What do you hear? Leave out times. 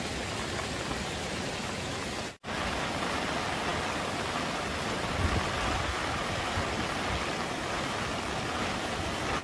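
Heavy downpour: a steady hiss of rain together with the rush of a flood-swollen river.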